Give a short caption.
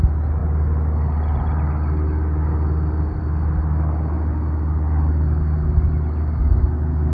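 Distant Piper Cherokee PA-28 single-engine propeller plane in flight, a steady low hum.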